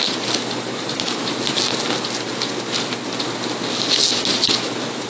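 Light, irregular taps of fingers on a touchscreen while typing on an on-screen keyboard. One sharp tap comes right at the start, then sparse faint ticks, and a short cluster of taps about four seconds in.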